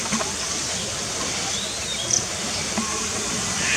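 Outdoor ambience: a steady faint hiss with a few faint, brief chirps about two seconds in.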